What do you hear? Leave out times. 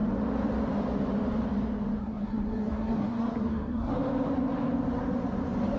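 Traffic crossing the open steel-grid deck of the bridge overhead, with the tyres making a loud, steady hum on the grating.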